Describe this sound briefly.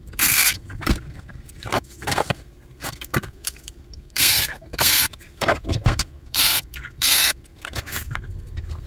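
Small RC car parts and hand tools being handled on a workbench: scrapes, rustles and clicks of plastic and metal pieces, with a light jangle of small metal parts.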